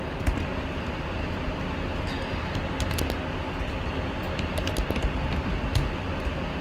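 Computer keyboard keystrokes, typed in short scattered runs, over a faint steady low hum.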